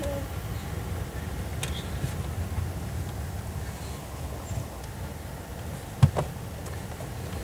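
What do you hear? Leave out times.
Steady low rumble of a car's engine and tyres heard from inside the cabin of a moving car.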